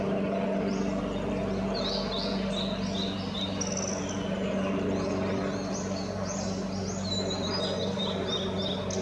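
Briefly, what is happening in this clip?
Male blue-and-white flycatcher singing.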